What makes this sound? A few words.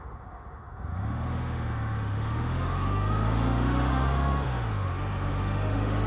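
motorcycle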